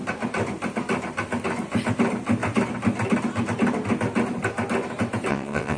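Manus garamut slit-log drums beaten in a fast, even rhythm of several strokes a second.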